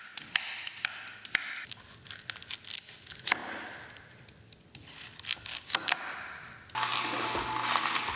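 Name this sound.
juicer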